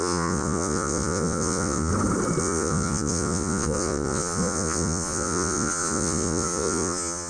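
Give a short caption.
Underwater ambience picked up by a submerged camera in shallow reef water.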